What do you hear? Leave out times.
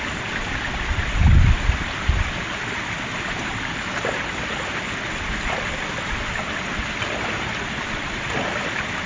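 Stream water flowing steadily.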